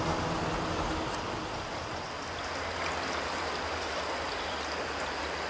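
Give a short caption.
River water rushing steadily over a shallow stretch.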